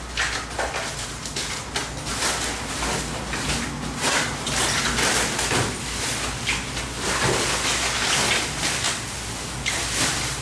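Packaging being handled while new truck window glass is unboxed: irregular rustling and scraping with short knocks.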